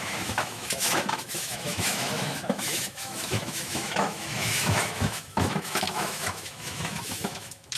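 Irregular knocks and clunks as a heavy metal-edged sound-system case is lifted and shifted by hand, with scraping between and two heavier thumps about four and five and a half seconds in. Low men's voices at times.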